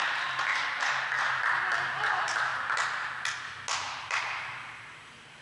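A few people clapping in a large reverberant indoor hall, the claps irregular at first and thinning out to two last single claps about four seconds in.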